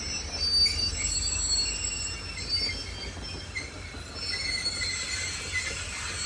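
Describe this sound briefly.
Passenger rail cars' steel wheels squealing on the track in several high, shifting tones over a low rumble.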